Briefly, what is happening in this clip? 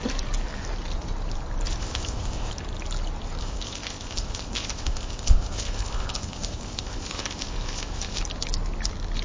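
Water pouring from an enamel kettle onto a whole sturgeon on a wooden board, splashing and trickling over the fish's skin, with a few louder surges of the stream.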